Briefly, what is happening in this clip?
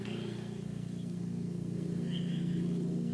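A low, steady hum of several tones that slowly fades, with a few faint, short rustles of Cat5e wire pairs being untwisted by hand.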